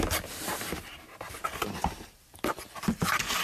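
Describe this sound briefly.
A cardboard shipping box being cut open and its flaps pulled back: irregular rustling and scraping of cardboard and tape, with a few sharp knocks.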